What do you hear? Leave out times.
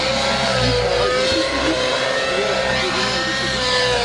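Radio-controlled model helicopter's small engine running at high revs, a steady high whine that wavers slightly in pitch as the model manoeuvres.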